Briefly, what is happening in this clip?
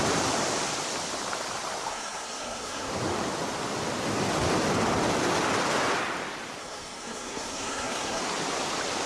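Ocean surf breaking against a seawall and washing over the promenade.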